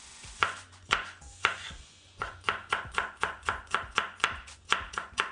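Ceramic knife chopping garlic cloves on a bamboo cutting board: a few separate knocks, then from about halfway a quick, even run of about five chops a second as the garlic is minced fine.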